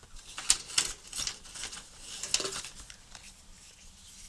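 Close-miked ASMR tapping: light, quick taps on an object in irregular flurries, with a brief rustle about two and a half seconds in.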